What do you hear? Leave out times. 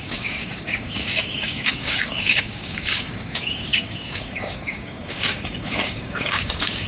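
A steady, high-pitched chorus of chirring insects, with scattered short rustles and snaps of leaves and stems as chili plants are handled during picking.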